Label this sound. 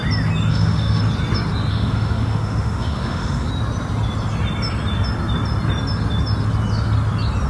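birds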